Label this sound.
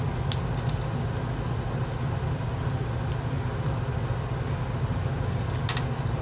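building bricks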